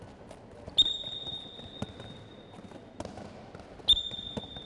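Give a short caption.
Handballs smacking during a passing drill.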